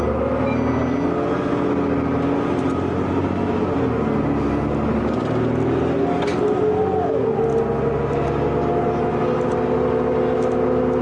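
Diesel engine and drivetrain of a 2002 New Flyer D40LF transit bus accelerating, heard from inside the bus. The engine pitch climbs, drops at a gear shift about three and a half seconds in, then climbs slowly again and falls off near the end.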